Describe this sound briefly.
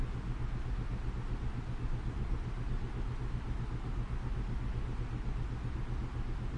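Steady white noise for sleep, heaviest in the low end, with a low isochronic tone pulsing rapidly underneath.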